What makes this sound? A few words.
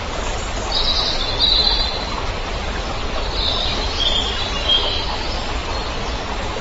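birds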